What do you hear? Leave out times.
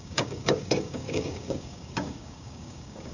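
Circuit breakers being handled by a gloved hand in an Eaton breaker panel: a string of small plastic-and-metal clicks and knocks.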